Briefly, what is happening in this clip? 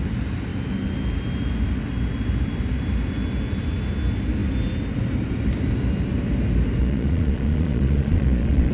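Airliner's takeoff roll heard from inside the cabin: the engines at takeoff power and the wheels rumbling on the runway, growing steadily louder as the plane speeds up. A thin whine rises slowly in pitch through the run.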